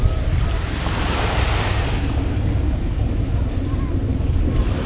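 Waves washing onto the beach, with one surge of surf about a second in and another building near the end. Wind rumbles on the microphone throughout.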